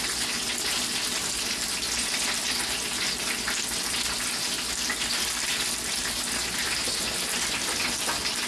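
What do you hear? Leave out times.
Banana pieces frying in hot oil in a wok: a steady sizzle full of fine crackles.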